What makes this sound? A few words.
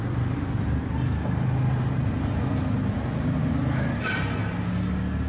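vehicle engine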